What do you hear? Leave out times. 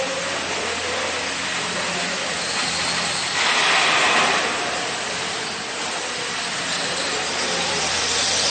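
Loud construction-site noise: a high-pitched squealing hiss over a steady low machine hum.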